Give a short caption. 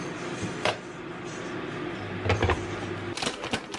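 A few sharp clicks and knocks of a plastic scoop against a clear plastic canister.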